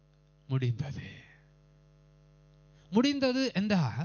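Steady electrical mains hum from the microphone and sound system, a low hum of several steady tones that runs through the pauses, under two short bursts of a man speaking into a handheld microphone.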